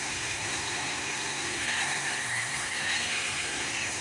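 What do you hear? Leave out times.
Handheld heat gun blowing steadily.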